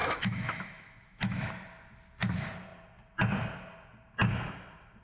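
Hammer blows driving out a seized pin from a tractor's housing, struck steadily about once a second. Each blow gives a sharp metallic bang with a short ring after it.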